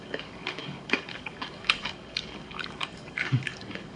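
Crispy fried pork belly skin crunching as it is bitten and chewed, a string of sharp, irregular crackles a few times a second.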